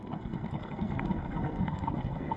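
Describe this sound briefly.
Scuba diver breathing through a regulator underwater: a hiss on each inhale and a bubbling rumble on each exhale, repeating over several breaths, with a few sharp clicks.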